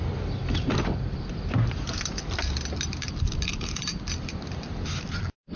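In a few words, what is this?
car engine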